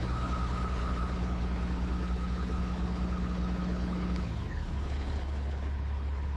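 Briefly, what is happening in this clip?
Semi-truck's diesel engine running steadily on the road.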